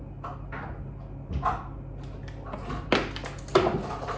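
Scattered short knocks, taps and clatters from kitchen items being handled while food is seasoned, with a cluster of them in the second half, over a steady low hum.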